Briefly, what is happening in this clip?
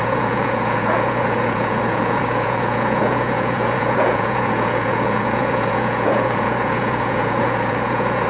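Brass hand torch on a yellow gas cylinder burning with a steady hiss of flame, with a few faint ticks now and then as glass is worked in it.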